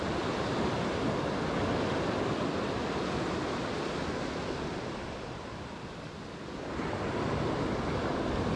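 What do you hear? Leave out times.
Ocean surf breaking and washing up a sandy beach.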